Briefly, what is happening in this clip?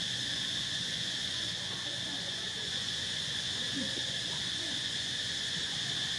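Steady insect chorus droning in a few high pitched bands without a break.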